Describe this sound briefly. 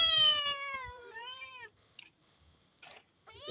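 Several kittens meowing over and over, each call rising and falling in pitch, some calls overlapping one another.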